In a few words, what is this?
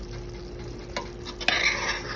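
spoon stirring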